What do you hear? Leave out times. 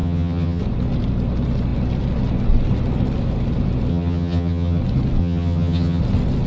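Car driving in heavy rain: a steady low rumble of engine and road noise under a faint hiss.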